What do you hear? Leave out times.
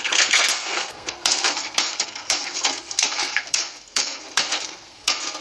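Wooden baseball bat repeatedly smashing a plastic desktop printer.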